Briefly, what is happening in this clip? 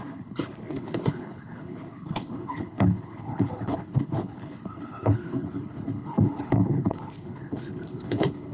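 Scattered light knocks and clacks of thin pine boards and slats being handled and fitted into a wooden lamp frame on a workbench.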